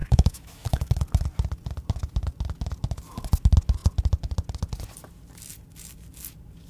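Rapid fingertip tapping and scratching on a hard black rounded object held close to the microphone, stopping about five seconds in and leaving only a few faint taps.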